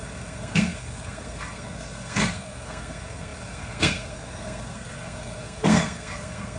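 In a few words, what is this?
knock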